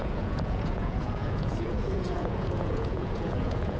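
Busy street ambience at a crowded pedestrian crossing: many voices chattering in the background, footsteps, and a steady low rumble of city noise.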